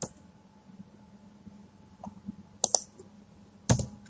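Sparse computer keyboard keystrokes: a few sharp clicks, a pair at the start, a pair about three seconds in and one near four seconds, with a faint steady hum underneath.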